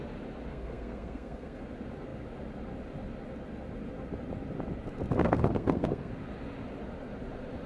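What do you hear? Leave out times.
Road and engine noise inside a moving car's cabin: a steady rumble and hiss.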